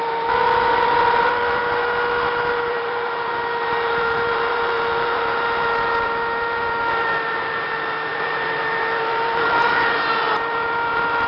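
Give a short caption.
Router running at speed with a bearing-guided 1/2-inch round-over bit, cutting a rounded edge on an elm guitar body: a steady high motor whine that shifts slightly in pitch now and then.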